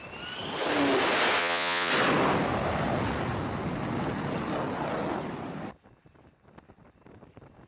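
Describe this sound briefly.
F-35C fighter jet on approach to a carrier deck: its engine whine rises.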